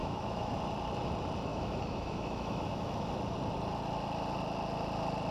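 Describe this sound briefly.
Dirt bike engine running steadily while the bike is ridden along.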